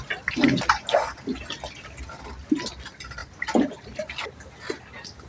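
River water lapping and splashing against the hulls of moored motorboats and a wooden dock, in irregular small slaps and drips.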